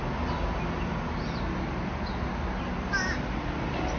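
Outdoor birds calling: small chirps every second or so, and one louder, short call a little after three seconds in, over a steady low background rumble.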